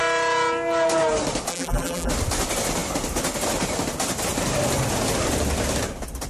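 A train horn sounds one held multi-note chord for about a second and a half. It gives way to the rumble and rapid clatter of a passing train's wheels on the rails, which fades out near the end.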